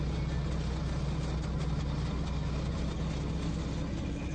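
Regional passenger train standing at the platform with its doors open, idling with a steady low hum.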